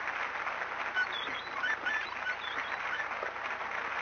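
A small group clapping steadily, with a few faint voices mixed in.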